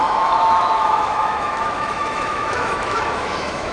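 An audience in a large hall cheering and clapping, a steady wash of crowd noise with a held voice rising above it in the first second or so.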